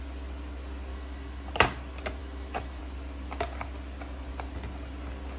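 Hands handling a phone wall charger and a coiled USB cable in the box's cardboard tray. The loudest sound is one sharp click about one and a half seconds in, as the charger is set down, followed by a few lighter clicks and taps. A steady low hum runs underneath.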